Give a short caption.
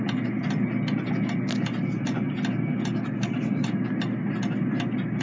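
Steady low room hum with a rapid scatter of small, faint clicks and ticks.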